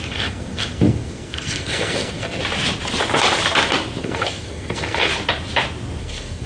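Pages of a paperback book being leafed through: soft paper rustles, with a few sharper flicks about halfway through.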